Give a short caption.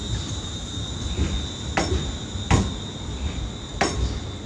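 A ScotRail electric multiple unit moving slowly along the platform. Its wheels click over rail joints in pairs, four pairs in all, over a low rumble and a steady high-pitched tone.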